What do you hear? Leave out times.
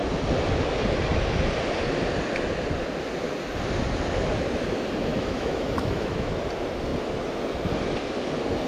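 Sea surf washing and breaking over shoreline rocks, a steady rush of water, with wind buffeting the microphone.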